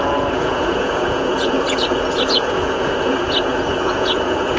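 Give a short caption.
Eurasian tree sparrows chirping.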